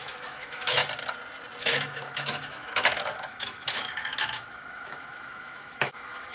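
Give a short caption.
Marbles rolling and clattering through a plastic marble-run track, many clicks and rattles at once over a steady whir from the chain lift.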